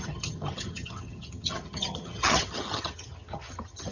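Close-miked eating sounds of people chewing a sauce-covered wet burrito: soft wet mouth clicks and squishes, with one louder short sound about two and a half seconds in.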